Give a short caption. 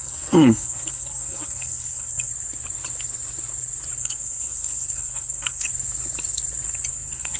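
Insects trilling steadily at a high pitch.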